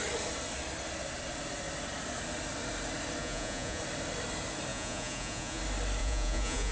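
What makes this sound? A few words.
hair dryer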